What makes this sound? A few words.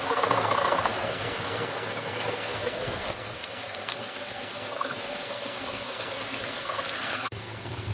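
capybara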